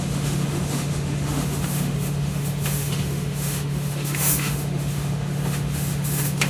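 A trigger spray bottle of surface cleaner gives one short squirt about four seconds in, while a microfiber cloth wipes across a hard tabletop. A steady low hum runs underneath.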